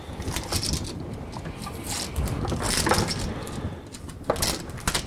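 Handling noise of tool work at an old metal electrical box: scattered clicks, light knocks and rustling, with a few sharper knocks in the second half.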